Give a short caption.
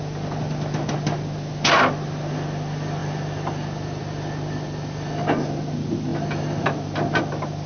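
Steel fabrication shop machinery.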